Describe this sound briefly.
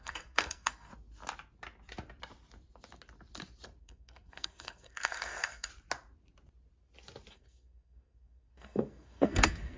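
A run of small clicks and taps from objects being handled.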